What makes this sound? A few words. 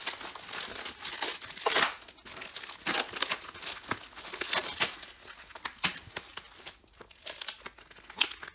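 plastic film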